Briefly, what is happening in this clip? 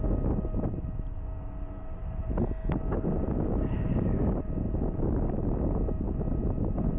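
Wind buffeting the microphone in uneven gusts, with a thin, steady high-pitched hum underneath.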